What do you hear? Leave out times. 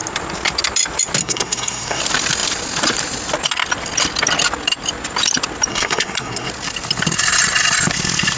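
Irregular metal clinks and knocks from a motorcycle rear wheel being handled and fitted into a bare chopper frame.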